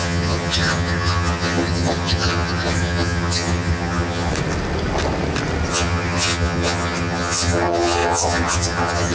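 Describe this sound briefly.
Close-up eating sounds of a person chewing spicy noodles and raw shredded green papaya salad: many irregular crisp crunches and wet mouth clicks.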